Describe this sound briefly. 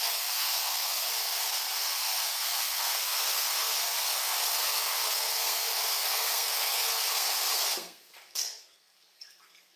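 Handheld shower head spraying a steady hiss of water onto a crocodile's back and the tiled floor.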